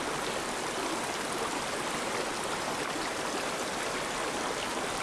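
Small rocky mountain stream running: a steady, even rush of flowing water.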